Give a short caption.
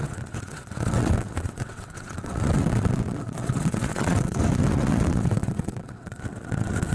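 Short, rough beard stubble rubbed and scratched directly against the two microphone capsules of a handheld Tascam recorder: a continuous raspy scraping in irregular strokes, with deep rumbling from the contact and handling.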